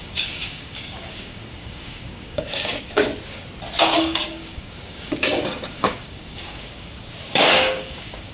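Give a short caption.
Stainless steel bowls and a steel mug clanking against each other and against the ledge as they are set down and stacked, in a dozen or so separate clinks, several of them ringing briefly.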